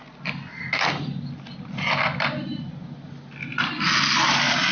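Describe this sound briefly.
Plastic toy trucks handled and pushed on a concrete floor: a few short sharp clacks.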